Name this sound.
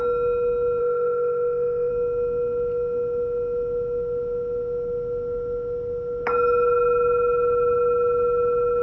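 singing bowl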